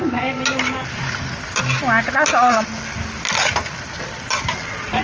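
Metal spatula stirring vegetables in a steel wok, scraping the pan and striking its side in several sharp clinks.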